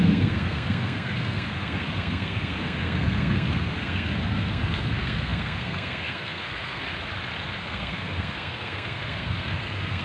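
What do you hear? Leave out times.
Heavy rain falling steadily.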